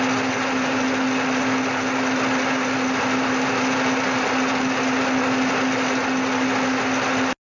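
Milling machine spindle running an end mill into a metal bar: a steady motor hum under a constant cutting hiss, which stops abruptly near the end.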